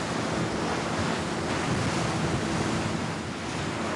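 Rough open sea: waves churning and breaking with whitecaps, with wind, a steady rushing noise.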